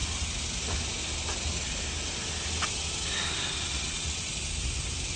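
Steady outdoor background hiss with a fluctuating low rumble and a few faint clicks.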